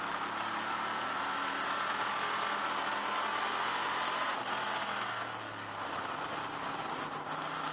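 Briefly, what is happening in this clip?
Enduro race car's engine running hard at speed, heard from inside the car over a heavy haze of road and wind noise.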